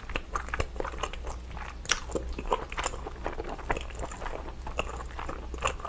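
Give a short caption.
Close-miked chewing of abalone and thick cream-sauce noodles: a dense, irregular run of small mouth clicks and smacks, over a steady low hum.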